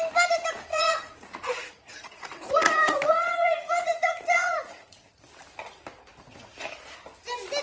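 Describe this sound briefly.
Young children's voices: high-pitched talking and calling out.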